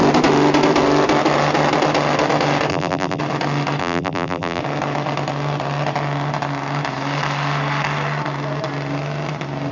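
Caterpillar C-15 inline-six diesel in a 1978 Peterbilt pulling a sled at full throttle, held at a steady pitch against its rev limiter. The engine gradually fades as the truck moves away down the track.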